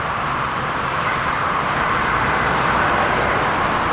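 Steady jet engine noise from airliners, a continuous even rush with a low rumble under it, growing a little louder about three seconds in.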